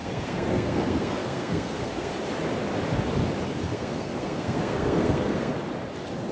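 Surf washing on a shoreline, with wind buffeting the microphone in an uneven rumble.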